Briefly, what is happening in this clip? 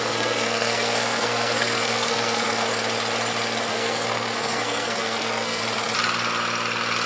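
1959 John Deere 95 combine running as it harvests wheat: a steady engine note with the hum of its threshing and straw-spreading machinery.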